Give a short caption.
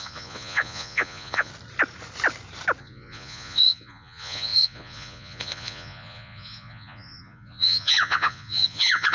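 Grey francolin calling.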